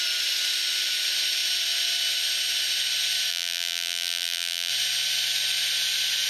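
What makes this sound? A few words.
belt sander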